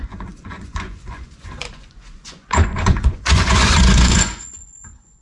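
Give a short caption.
Small metal clicks and knocks as steel shims and tools are handled.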